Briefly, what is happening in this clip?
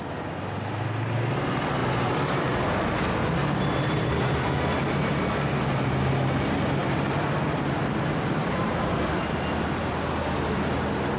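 City street traffic: steady road noise of passing cars and buses.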